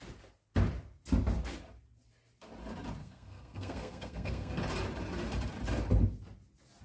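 Long wooden board bumping twice, then scraping for a few seconds as it is tilted up and slid against the ceiling joists, ending with a heavy thump.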